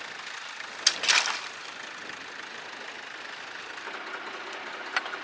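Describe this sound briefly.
International W4 tractor with a converted McCormick B275 diesel engine, running steadily under load as it pulls a trailer plough.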